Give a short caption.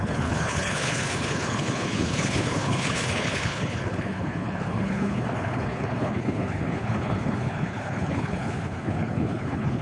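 Hindustan wheel loader's diesel engine running under load as the bucket digs into a pile, lifts and tips, with a whine that shifts in pitch.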